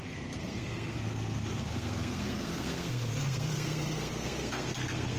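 Engine of a passing road vehicle droning, growing louder toward the middle and easing off a little near the end, with a few faint clicks.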